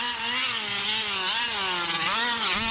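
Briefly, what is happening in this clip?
Taylor 50cc two-stroke engine of a 1/5-scale Kraken Vekkta RC buggy running hard, its pitch swinging up and down with the throttle as the buggy is driven.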